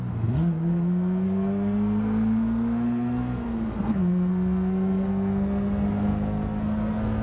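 Caterham 310S four-cylinder engine heard from the open cockpit, driving along: the engine note climbs slowly for about three seconds, dips at a gear change, then holds fairly steady before dipping again near the end.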